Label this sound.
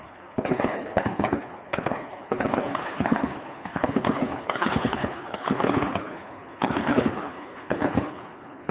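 gunfire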